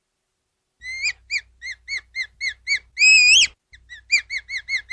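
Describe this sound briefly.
Ground squirrel alarm calls.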